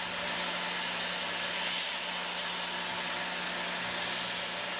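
Tormach PCNC 770 CNC mill running a 1/4 inch 90-degree chamfer mill along the edges of an aluminium part. A steady machine hum sits under a constant hiss from the mist coolant nozzle.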